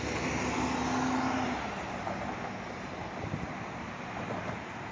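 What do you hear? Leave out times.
Road traffic: a steady hum of passing cars and engines.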